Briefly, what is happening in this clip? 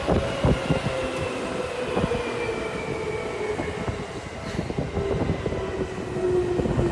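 Yellow electric commuter train passing close by: wheels clacking over the rail joints, with a motor whine sliding slowly down in pitch.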